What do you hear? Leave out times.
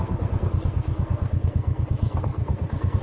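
Small motorbike engine running as the bike rides along.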